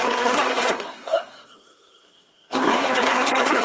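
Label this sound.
car starter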